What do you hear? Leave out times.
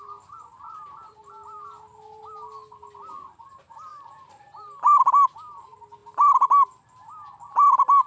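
Zebra dove (perkutut) singing. A soft, rapid stutter of cooing notes comes first.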